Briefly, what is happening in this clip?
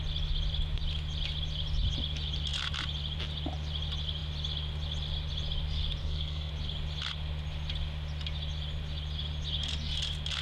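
Outdoor ambience: a steady high-pitched chirring with scattered short chirps or clicks, over a low steady hum.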